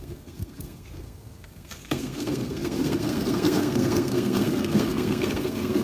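Scratch-built 3½-inch gauge live steam Feldbahn locomotive running past close by with its train, a steady mechanical rattle and hiss. It gets suddenly louder about two seconds in, as the train comes up to the microphone.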